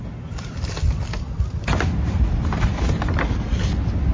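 Paper takeout bag rustling and crinkling in a series of sharp crackles as items are taken out of it, loudest about two seconds in. A steady low rumble runs underneath.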